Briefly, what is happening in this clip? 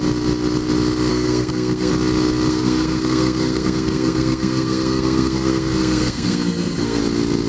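Kawasaki KLX250SF single-cylinder engine through a Muzzy aftermarket exhaust, pulling hard under throttle.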